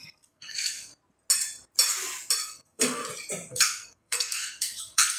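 Cutlery knocking and scraping against plates at a meal, a quick series of sharp clinks and scrapes.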